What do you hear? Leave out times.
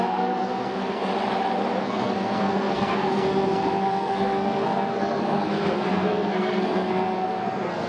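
Several Caterham Seven race cars' four-cylinder engines running hard at racing speed. The engines overlap, their pitch rising and falling as the cars accelerate, shift and pass by.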